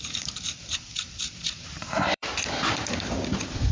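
Small metal clicks and scrapes of a steel strap clamp being worked by hand around a hydraulic pickup tube, with a louder rattle just past halfway, then the sound cuts out for an instant. A few dull knocks follow near the end.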